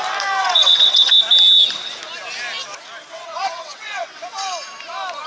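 A referee's pea whistle blown once in a trilling blast of about a second, starting about half a second in, blowing the play dead. Children's and spectators' voices shout around it.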